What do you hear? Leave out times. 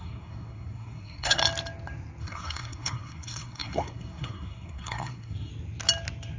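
Water sloshing, splashing and dripping as pieces of dried fish are washed by hand in a clay bowl of water.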